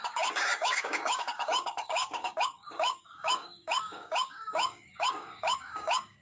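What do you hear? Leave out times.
White-breasted waterhen (ruak-ruak) calling with harsh, repeated croaks.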